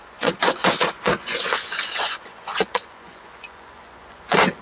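Knife cutting open a tape-wrapped cardboard box: a run of taps and clicks about half a second in, a short scratchy hiss of the blade through tape, a few more taps, then a sharper knock about four and a half seconds in.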